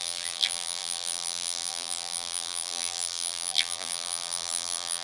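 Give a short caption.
Field insects chirring steadily at a high pitch.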